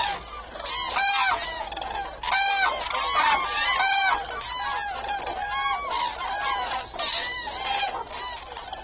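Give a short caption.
A large flock of common cranes calling.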